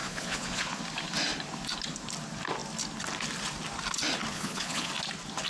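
People eating fish and rice with their hands: irregular soft smacks and clicks of chewing and picking at food, a few a second, with no steady rhythm.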